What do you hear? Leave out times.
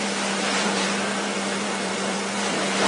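A steady low electrical hum on a single pitch over a background hiss.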